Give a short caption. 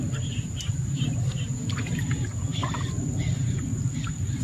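Outdoor ambience: a steady low rumble with scattered small clicks and taps and a thin, steady high-pitched whine throughout.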